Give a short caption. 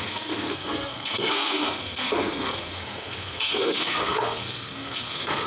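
Chicken pieces frying in ghee and spice masala in an aluminium pot.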